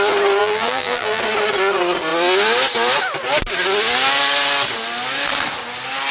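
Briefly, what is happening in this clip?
Twin-turbo 26B four-rotor rotary engine in a Mazda MX-5 Miata ND, revving up and down again and again as the car drifts with its rear tyres spinning in smoke, tyre noise underneath.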